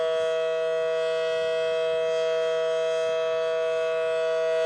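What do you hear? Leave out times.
Federal Signal Model 7T outdoor warning siren sounding a steady alert signal: a loud, constant two-note chord that holds its pitch without rising or falling.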